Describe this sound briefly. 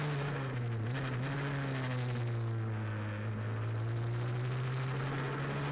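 Honda NSF100 race bike's small four-stroke single-cylinder engine at racing speed, revs climbing and falling through a lap: about three sudden drops in pitch at upshifts and slower falls when slowing for corners. A rush of wind noise runs underneath.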